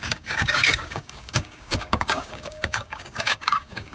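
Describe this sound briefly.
Ice being chipped and pried open with a pointed tool: many sharp knocks and cracks, with broken pieces of ice clinking and scraping.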